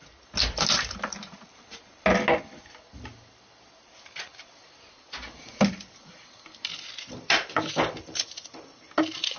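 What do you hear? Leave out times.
Small knife slicing a tomato by hand over a plastic bowl: a run of short, irregular cuts and taps, with a few heavier knocks from the bowl and kitchenware being handled.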